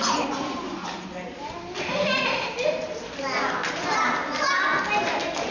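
Many young children's voices talking and calling out at once, high-pitched and overlapping, echoing in a large hall. The voices are loudest near the end.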